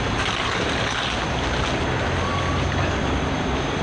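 Twigs and dry leaves crackling and rustling in two short bursts, about half a second and a second in, over a steady low background rumble.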